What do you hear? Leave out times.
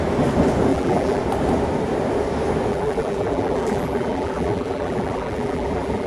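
Interior of a moving SMRT C651 metro car: the steady rumble and hiss of the train running on its rails, with occasional faint clicks from the wheels and track.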